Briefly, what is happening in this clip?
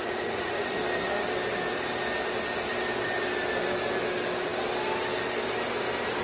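RIDGID shop vacuum and the hose-connected long-reach drywall sander running steadily, with dust being pulled off a popcorn ceiling being sanded. A steady, unbroken whining hum, a few of its tones drifting slightly in pitch.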